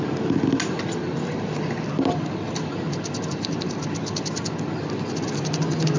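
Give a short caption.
Thin metal pry tool scraping and picking at an iPhone 11's bare frame to clear leftover back-glass bits: light scratching with a few sharp clicks and taps.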